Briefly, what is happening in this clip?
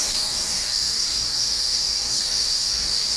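Electric hair trimmer running with a steady high-pitched buzz as it marks a line into short hair, its pitch wavering briefly a couple of times.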